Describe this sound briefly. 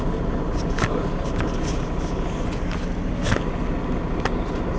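Mercedes-Benz Citaro G C2 articulated city bus idling at a stop with a steady low engine hum.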